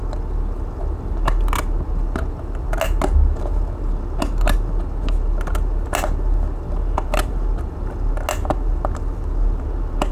Sound effects > Objects / House appliances
MECHLtch-Blue Snowball Microphone, MCU Jewerly Box, Unlatch, Latch Nicholas Judy TDC
A jewelry box unlatching and latching.
Blue-brand, Blue-Snowball, foley, jewelry-box, latch, unlatch